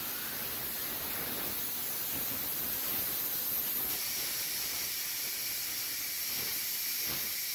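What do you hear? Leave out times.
Handheld plasma cutter's arc and air jet hissing loudly and steadily as it cuts through quarter-inch steel plate.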